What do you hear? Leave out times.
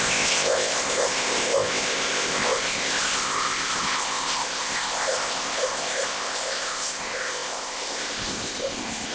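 LMS Black Five steam locomotive No. 45212 passing close by with a loud, steady hiss of escaping steam.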